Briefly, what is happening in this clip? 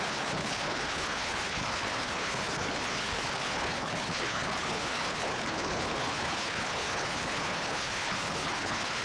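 Loud, steady rush of wind over the microphone of a camera riding on a moving motorcycle, with the bike's engine and tyre noise blended in underneath.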